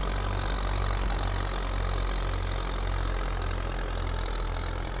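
Belarus tractor's diesel engine running under heavy load, driving a wheat thresher through its PTO, with the threshing machine running alongside; a loud low drone with an uneven pulse. The tractor is straining because the wheat being threshed is damp.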